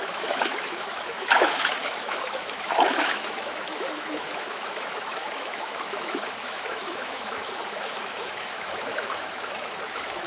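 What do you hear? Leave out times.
A shallow rocky stream trickling steadily.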